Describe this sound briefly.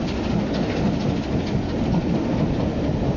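Coaches of a steam-hauled train rolling past, a steady rumble with the clickety-clack of wheels over rail joints.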